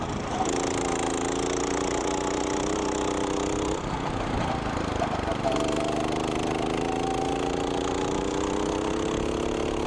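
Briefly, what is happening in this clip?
Go-kart engine running hard under the driver, its pitch climbing slowly along each straight and dropping away sharply several times as the throttle is lifted for the corners.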